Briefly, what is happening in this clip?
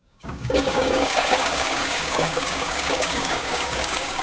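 A toilet flushing: after a moment of near silence.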